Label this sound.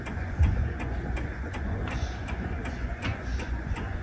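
ticking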